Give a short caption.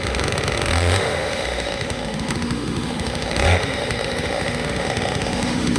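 Chainsaw running at high revs while ripping along the grain of a sycamore round to make noodle cuts.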